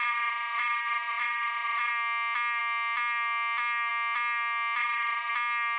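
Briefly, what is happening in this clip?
Wheelock 7002T-24 horn/strobe sounding.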